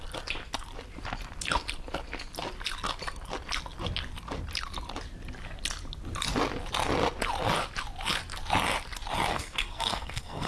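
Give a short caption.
Crunching and chewing of crispy deep-fried shrimp-and-pork wontons, bite after bite, close on a clip-on microphone.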